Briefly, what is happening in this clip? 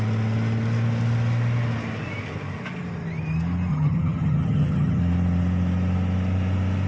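Truck's diesel engine running under way, heard from inside the cab.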